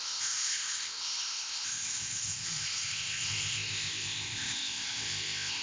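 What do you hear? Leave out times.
Angle grinder grinding into the rusted steel frame of a bus: a loud, steady high whine with grinding hiss.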